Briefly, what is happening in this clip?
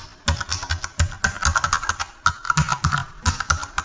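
Computer keyboard typing.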